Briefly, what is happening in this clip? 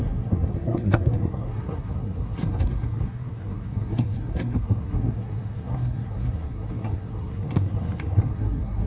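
Automatic tunnel car wash heard from inside the car's cabin.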